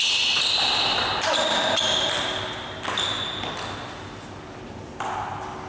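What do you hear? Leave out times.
Table tennis rally: the ball clicking sharply off the paddles and the table in quick succession, each hit ringing briefly in the echoing hall.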